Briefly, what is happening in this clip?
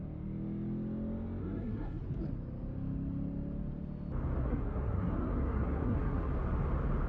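1993 Ford Mustang Cobra's 5.0 V8, breathing through JBA shorty headers and a 2.5-inch Dynomax cat-back, heard from inside the cabin while driving, its exhaust note climbing and dropping as it pulls.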